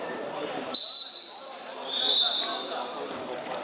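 Referee's whistle blown twice: a sharp high blast about a second in, then a second, slightly lower blast just after two seconds. This is the signal to start the wrestling bout. Spectator chatter continues underneath.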